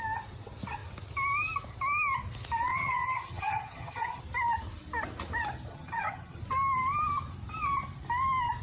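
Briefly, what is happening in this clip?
Nursing puppies whimpering.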